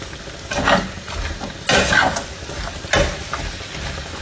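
Slotted metal spoon stirring and scraping migas (eggs and tortilla pieces) in a stainless steel skillet. There is a short scrape about a second in, and sharp clinks of the spoon against the pan at about two and three seconds in.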